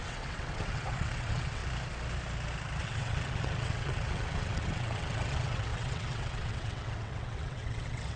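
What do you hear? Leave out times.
Steady low rumble of wind buffeting the camera microphone, over a constant outdoor hiss.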